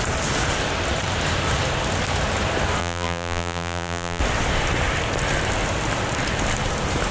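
Light rain falling in a steady hiss, with scattered drops ticking on wet surfaces during a thaw.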